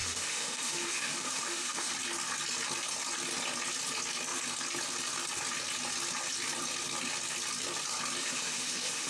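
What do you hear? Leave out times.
A thin stream of water falling steadily into a pond and splashing on the surface, an even rushing sound without a break.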